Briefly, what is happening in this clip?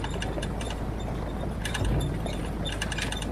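Military-style Jeep driving slowly along a bumpy dirt track: a low, steady engine drone under constant rattling and clanking from the body and fittings.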